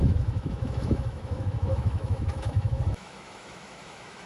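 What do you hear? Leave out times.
Motorcycle engine revving as the rear wheel spins in loose gravel, its pitch rising and falling.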